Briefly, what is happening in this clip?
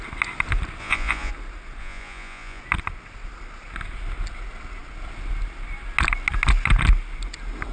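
Snowboard sliding down groomed, firm snow, its base and edges scraping and chattering over the corduroy with many sharp clicks.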